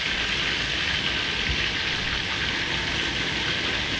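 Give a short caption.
Food deep-frying in hot oil: a steady, even sizzle.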